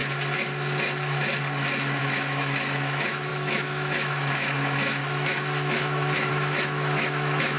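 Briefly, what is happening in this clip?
Homemade sharpening machine's windscreen-wiper motor running with a steady hum, with the edge of a V carving tool hissing against its spinning tulip-wood profiled wheel.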